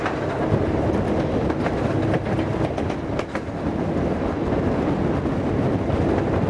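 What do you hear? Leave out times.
Passenger train running, its wheels rumbling and clacking along the rails, heard through an open carriage window.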